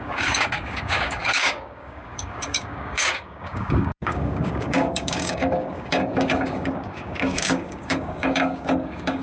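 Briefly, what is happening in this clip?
Hand tools working on a truck's steel fender brackets and frame: a quick, irregular run of sharp metallic clicks, clanks and knocks.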